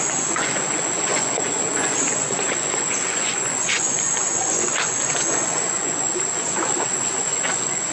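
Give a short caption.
Insects droning steadily at a high pitch, with scattered small ticks and rustles.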